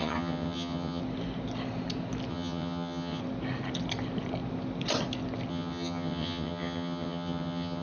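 King crab leg shell being picked apart by hand, with scattered small clicks and crackles of shell and soft chewing; a louder snap comes about four and a half seconds in.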